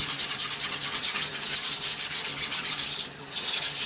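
Rapid back-and-forth hand scrubbing with an abrasive on the steel side of a 20-inch chainsaw bar, polishing off surface rust, with a brief pause about three seconds in.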